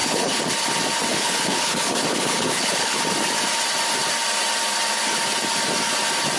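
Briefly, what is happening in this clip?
Milling machine running steadily, with a constant whine, as a disc cutter cuts helical gear teeth into a plastic blank.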